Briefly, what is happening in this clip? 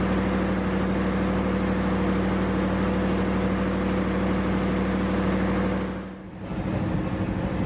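Diesel engine of a train running steadily at a station, a loud even hum with a fixed pitch.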